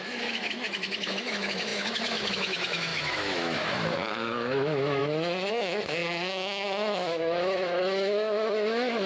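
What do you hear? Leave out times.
Hyundai i20 Coupe WRC rally car's turbocharged four-cylinder engine at high revs.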